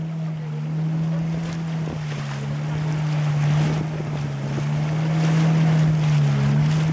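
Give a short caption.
Motorboat engine speeding up.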